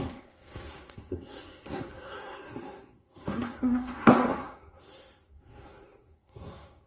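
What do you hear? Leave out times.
Paint roller on a pole being pushed back and forth over rough concrete, spreading concrete glue in repeated swishing strokes.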